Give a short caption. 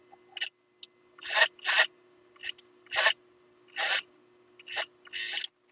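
Suit-jacket cloth rubbing and rustling as hands shift and smooth it on a sewing machine bed, in a string of about ten short brushing strokes.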